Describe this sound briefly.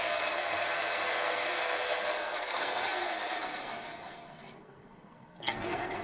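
Metal lathe running while a centre drill in the tailstock cuts into the centre of a spinning flywheel blank.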